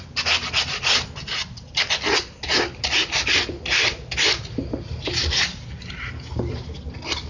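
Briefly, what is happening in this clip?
Sandpaper rubbing back and forth over a plywood sand-casting pattern in quick repeated strokes, sanding it smooth, with a couple of brief pauses.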